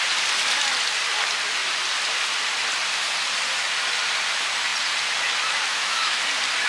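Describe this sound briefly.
Steady hiss of a flowing river, moving water with no breaks or changes.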